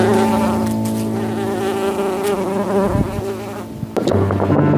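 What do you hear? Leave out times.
Bees buzzing in flight, the buzz wavering in pitch and loudness as they pass close.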